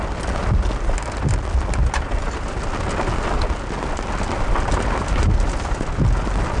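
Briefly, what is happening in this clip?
Steady heavy rain of a thunderstorm, a dense hiss throughout.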